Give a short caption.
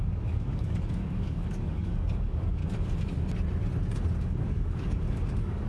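Car driving, heard from inside the cabin.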